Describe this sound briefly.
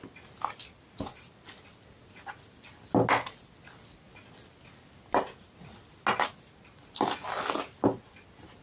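A spoon working thick curd-cheese dough in an enamel bowl, knocking and scraping against the bowl.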